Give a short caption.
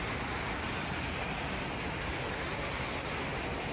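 Steady rushing wind in a snowstorm, an even hiss that neither swells nor fades.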